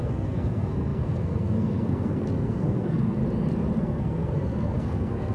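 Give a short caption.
Distant jet airliner noise at an airport.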